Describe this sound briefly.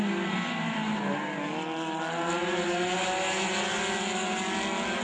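A pack of small four-cylinder touring race cars, mostly Volkswagen Gols, racing together at full throttle. Several engines are heard at once, their pitches rising and falling and overlapping.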